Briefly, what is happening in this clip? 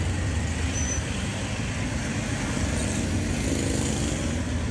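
Steady city street traffic, with motor vehicle engines running and passing, under people talking.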